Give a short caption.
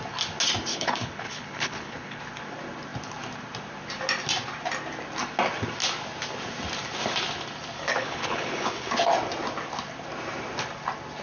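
A dog eating dry kibble from a stainless steel bowl: irregular metallic clinks and taps of kibble and collar chain against the bowl.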